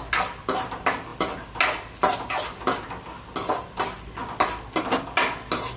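A metal spatula scraping and knocking against a stainless steel kadai, about two or three strokes a second, stirring cashews and raisins roasting in ghee.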